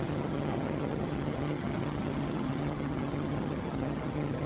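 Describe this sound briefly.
Superbike engine running at a steady highway cruise, its pitch rising and falling gently with the throttle, over a constant rush of wind noise.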